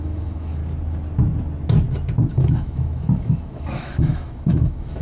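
A run of about ten irregular knocks and bumps, starting about one and a half seconds in, as a Capilano hydraulic steering helm pump is pushed and turned into its mounting hole in a bulkhead panel. A steady low hum runs underneath.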